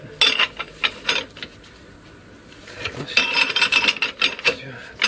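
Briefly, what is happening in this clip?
Metallic clicking and clinking in several bursts from a wrench tightening the bearing nut on a GAZ-3308 truck's wheel hub as the hub is turned to seat the bearings.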